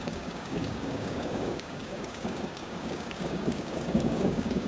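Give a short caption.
Steady rain falling, a dense hiss full of fine ticks of drops striking.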